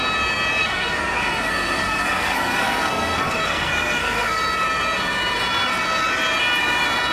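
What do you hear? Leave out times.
Several emergency-vehicle two-tone sirens sounding at once and out of step, their high-low notes overlapping, over the steady noise of truck engines and traffic.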